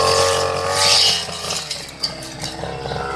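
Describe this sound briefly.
Backpack petrol brush cutter with a cutting blade running at high revs, swishing through grass in repeated sweeps.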